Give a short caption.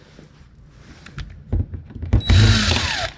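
Cordless drill backing out the small screws of a plastic chrome trim ring around a dock light.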